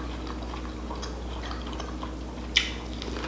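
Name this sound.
eating corn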